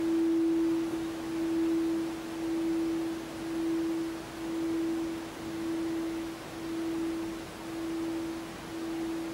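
A Tibetan singing bowl ringing on after being struck: one clear, steady tone that pulses about once a second and slowly fades.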